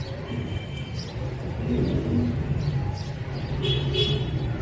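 Small birds chirping in short high calls, a brief run of them about three and a half seconds in, over a steady low background rumble.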